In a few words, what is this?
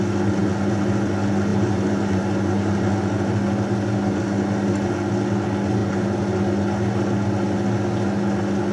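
washing machine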